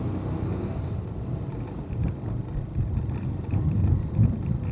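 Motorcycle riding off, with wind rushing and buffeting over the microphone and a low engine and road rumble that gets louder and gustier about three and a half seconds in as speed builds.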